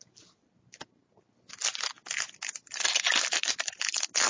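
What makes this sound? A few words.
card pack wrapper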